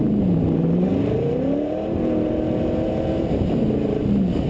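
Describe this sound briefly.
Ute engine revved up and down over and over as the ute is driven hard around a cone course on grass.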